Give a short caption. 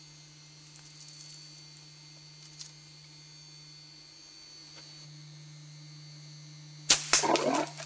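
Steady electrical hum of a night-vision camera's sound track.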